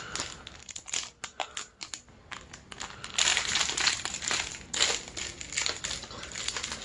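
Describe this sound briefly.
Crinkly plastic snack wrapper being twisted and pulled open by hand.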